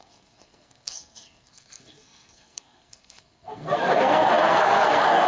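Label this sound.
laughter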